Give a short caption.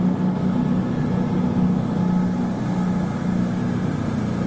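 Class 221 Super Voyager diesel-electric multiple unit pulling away.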